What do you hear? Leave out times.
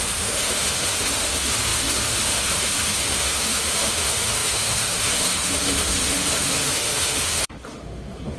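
Small rock waterfall in a garden water feature.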